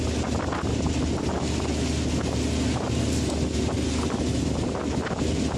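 Fishing boat's engine running with a steady low hum, with wind buffeting the microphone.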